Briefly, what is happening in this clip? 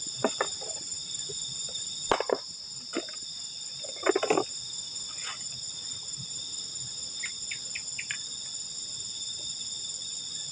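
Steady night chorus of crickets and other insects: a dense high trill in several layered bands.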